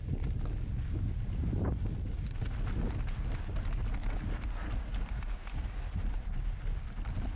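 Wind buffeting the microphone of a camera on a mountain bike riding fast down a loose dirt and gravel trail, with the tyres crunching over stones and many short clicks and rattles from the bike.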